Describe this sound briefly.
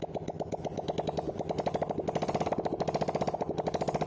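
Honda CG125 single-cylinder four-stroke engine running with its exhaust silencer off, just after its cylinder head was refitted and before the tappets are set. It runs at raised revs for a while.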